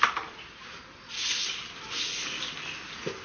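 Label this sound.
pea pods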